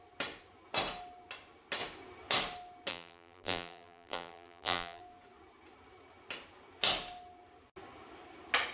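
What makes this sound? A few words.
hammer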